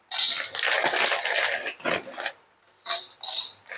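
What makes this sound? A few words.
frying crackers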